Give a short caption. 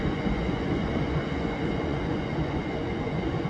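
Freight train of open box wagons rolling past on the rails.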